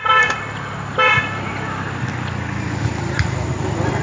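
Two short toots of a vehicle horn, the second shorter, followed by steady low background noise.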